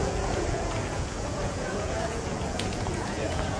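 Pedestrian street ambience: a steady murmur of indistinct voices from people around, with footsteps and a few light clicks.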